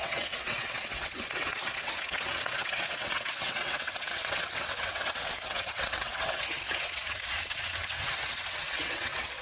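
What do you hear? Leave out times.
Raw mutton sizzling loudly in hot oil in a cast-iron kadai, with a metal spatula clinking and scraping against the pan as the meat is stirred.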